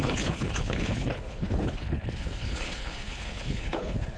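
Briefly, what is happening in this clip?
Wind buffeting the microphone of a camera on a moving electric mountain bike, a heavy steady rumble, with scattered sharp clicks and rattles from the bike on the trail.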